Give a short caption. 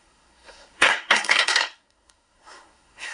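Dominoes clattering.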